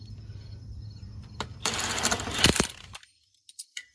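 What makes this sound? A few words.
impact wrench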